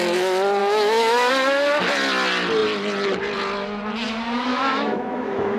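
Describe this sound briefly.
Hill climb race car engines at full throttle, several cars in turn: the revs climb, drop sharply at each gear change and climb again, with a couple of brief lifts off the throttle.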